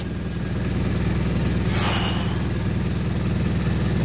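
Mercedes-Benz Vario 814D's four-cylinder turbo diesel idling steadily, heard from inside the coach's passenger saloon, with a brief hiss about two seconds in.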